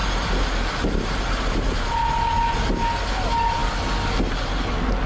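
Wind buffeting the microphone with a steady low rumble from riding a road bike at about 20 mph in a race pack. About one and a half seconds in, a steady high beep sounds for about two seconds, broken once.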